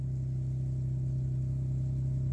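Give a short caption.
Ford Bronco's 2.7-litre twin-turbo V6 engine running as the SUV moves through snow.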